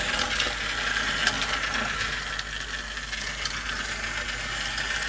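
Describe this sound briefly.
Motorised plastic toy racing track running, small toy cars clattering along the plastic track pieces with a steady ratchet-like rattle of gears.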